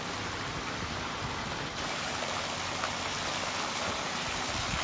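Steady rush of water, turning brighter from about two seconds in: two pipes at a house wall gushing water and splashing into the floodwater beneath them.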